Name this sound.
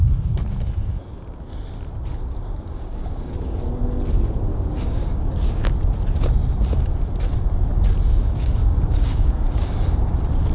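footsteps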